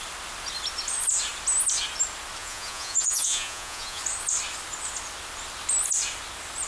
Warren Landing Rd, Garrison, NY, USA - Bird Sanctuary
Recorded on the Constitution Marsh Audubon Center and Sanctuary - a designated New York State Bird Conservation Area.
Zoom H6
Putnam County, New York, United States of America